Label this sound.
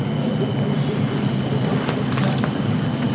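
cricket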